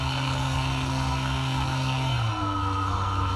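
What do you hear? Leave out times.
Electric motor and propeller of an Apprentice S 15e RC plane, heard from a GoPro on the airframe: a steady whining drone with wind rush.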